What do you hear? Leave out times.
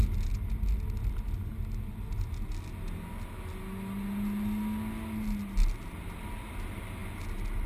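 Peugeot 208 GTi's 1.6-litre turbocharged four-cylinder engine running at track speed, heard from inside the cabin under a heavy low rumble of road and wind noise.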